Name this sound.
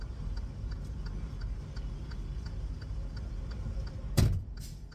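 truck engine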